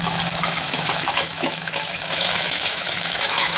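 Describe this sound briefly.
Ground masala paste sizzling as it hits hot sesame oil and sautéed shallots in a clay pot, while a steel ladle stirs it, with frequent clicks and scrapes of the ladle against the pot.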